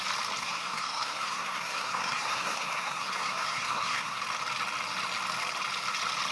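Electric food processor motor running steadily, grinding Spanish mackerel flesh with ice into fish-ball paste.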